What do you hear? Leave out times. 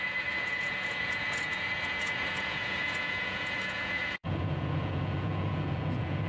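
Tractor engine and potato planter running steadily as they work a field.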